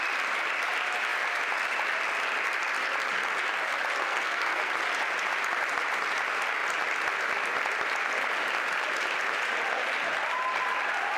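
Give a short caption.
Sustained audience applause for a choir's curtain call, a dense, steady clapping.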